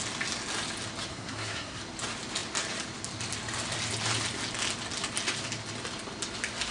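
Small plastic jumper shunts clicking and pattering as they are picked through by hand, a few light clicks a second.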